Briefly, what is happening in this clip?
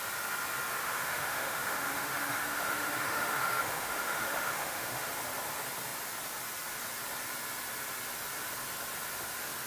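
Wind rushing over an action camera's microphone on a moving Suzuki GSX 150 motorcycle, with the bike's single-cylinder engine running underneath.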